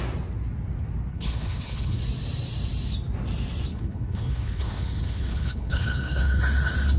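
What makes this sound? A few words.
aerosol spray can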